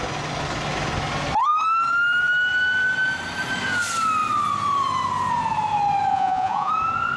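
Fire engine (2017 Spartan Gladiator pumper) running as it pulls out, then about a second in its siren starts wailing. The siren rises quickly, falls slowly over about three seconds, then rises again.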